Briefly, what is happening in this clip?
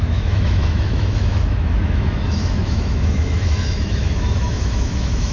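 Norfolk Southern double-stack intermodal freight cars rolling past at close range: a steady, loud rumble of steel wheels on rail.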